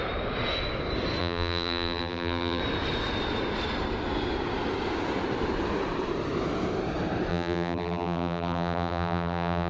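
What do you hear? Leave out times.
McDonnell Douglas MD-82 airliner on landing approach, its two rear-mounted Pratt & Whitney JT8D turbofans giving a steady jet rumble.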